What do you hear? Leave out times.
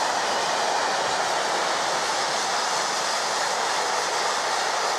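Freight train of flat wagons rolling past close by over a level crossing.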